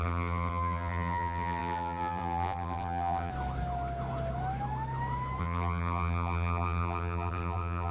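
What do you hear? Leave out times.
Fire engine responding with its siren wailing, the pitch sliding slowly up and down, over the low drone of the truck's engine.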